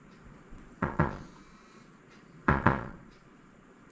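Knuckles knocking on a wooden panel door: two quick double knocks, about a second and a half apart.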